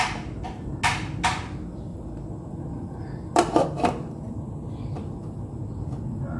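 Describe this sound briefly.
Aluminium pot lid being handled and set onto an aluminium cooking pot.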